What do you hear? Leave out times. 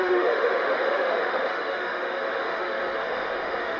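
CB radio receiver hiss: loud, steady band noise from the open receiver, with faint warbling tones in it, while he listens for a reply to his skip call in rough band conditions.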